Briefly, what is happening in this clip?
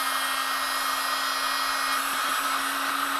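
Handheld electric heat gun running steadily: a constant motor hum under the rush of air from its fan.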